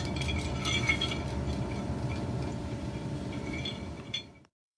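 Small glass clinks and tinkles as the broken floodlight bulb's base rocks and settles among shattered glass shards on a concrete floor, over a low steady hum. The sound cuts off suddenly about four seconds in.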